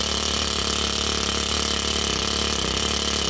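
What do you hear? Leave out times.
A few light clicks.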